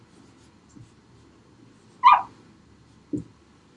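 A dry-erase marker squeaks once, briefly and sharply, on a whiteboard as a figure is written. A soft low thump follows about a second later.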